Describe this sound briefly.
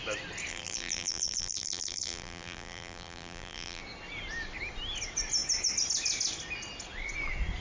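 Birds chirping.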